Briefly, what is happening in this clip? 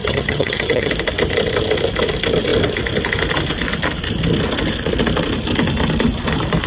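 OO gauge model trains running, faint: a small electric motor whirring with quick light clicks of wheels over rail joints and pointwork.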